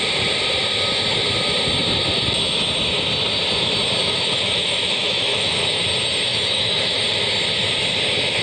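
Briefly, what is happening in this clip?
A four-engine BAe 146-family jet's turbofan engines running at taxi power: a steady high whine over continuous rushing noise.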